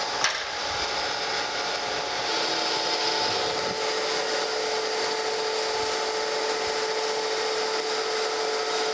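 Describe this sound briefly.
Surface grinder running, its spindle and abrasive wheel spinning with a steady whine of several held tones over a hiss.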